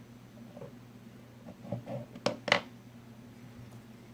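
A few light clicks and taps of a small screwdriver against the metal parts of a baitcasting reel and the table, the two sharpest close together about two and a half seconds in, over a faint steady hum.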